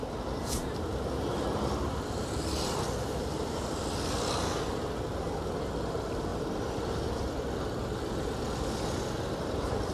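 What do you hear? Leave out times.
Steady engine and road noise from a vehicle driving in traffic, a continuous low rumble.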